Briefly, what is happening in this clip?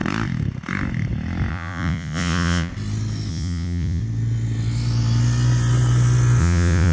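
Dirt bike and quad engines running on a sand track, the pitch rising and falling as the throttle opens and closes through the turns.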